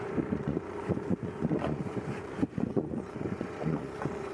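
Small boat's motor running with a steady hum, under irregular gusts of wind buffeting the microphone.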